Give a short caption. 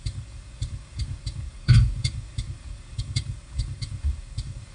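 Fingertip taps on a car head unit's touchscreen while typing, about a dozen light, irregular clicks.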